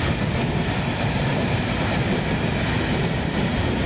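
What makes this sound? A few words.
freight train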